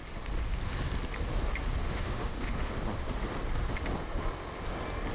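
Strong wind buffeting the microphone of a motorcycle rider riding through a storm: a dense, steady low rumble with rain hiss mixed in.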